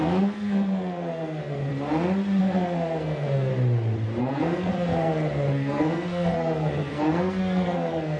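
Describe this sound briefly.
Toyota Yaris four-cylinder engine revved through an aftermarket Pro-Drift muffler with a Drag S resonator and the stock header, giving a deep, bassy exhaust note.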